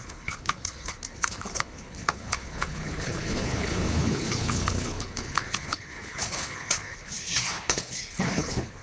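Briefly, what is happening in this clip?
Kitchen knife chopping green chillies on a wooden board: quick, irregular sharp taps of the blade striking the wood.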